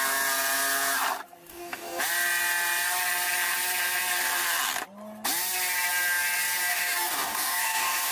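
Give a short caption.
850-watt Gran Éxito jigsaw cutting a curve in a wooden board, its motor whine stopping and starting again several times, the pitch sagging now and then as the blade works through the wood.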